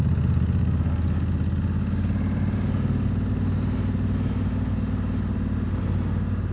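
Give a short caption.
Motorcycle engine idling steadily.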